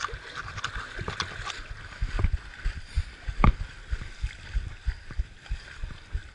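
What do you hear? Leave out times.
A runner wading through a shallow creek, legs and hands splashing and sloshing the water in irregular strokes.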